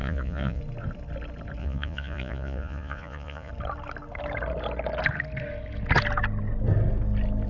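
Underwater water noise at the camera: gurgling and bubbling with scattered clicks over a steady low hum, and a brief splash about six seconds in as the camera breaks the surface.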